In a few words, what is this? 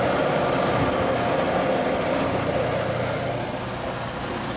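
diesel locomotive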